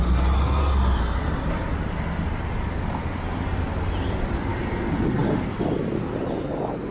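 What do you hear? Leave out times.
Street traffic.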